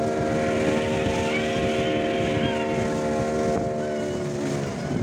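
Motorboat engine running steadily under way, with water rushing along the hull and wind on the microphone; near the end the engine note drops.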